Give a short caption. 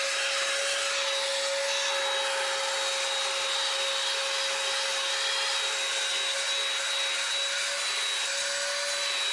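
A 780-watt Black & Decker VH780 handheld vacuum cleaner running steadily, a high motor whine over a rush of air, as its crevice nozzle works over car carpet.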